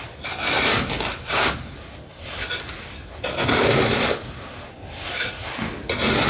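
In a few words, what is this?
spade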